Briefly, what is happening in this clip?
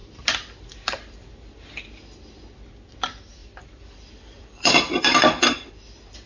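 Kitchen clatter of pots and utensils being handled: scattered clicks and knocks.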